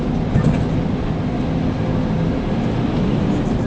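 Scania P360 dump truck's diesel engine running steadily, the truck unladen.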